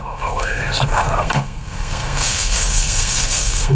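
Hands in medical gloves rubbing together close to the microphone. It opens with a few sharp clicks, and from a little past halfway comes a fast, scratchy rubbing.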